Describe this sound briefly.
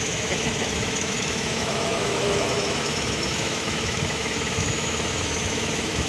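45-degree tenon and mortise machine running with a steady mechanical hum while its axis moves under manual control, with a faint high whine that drops out and comes back.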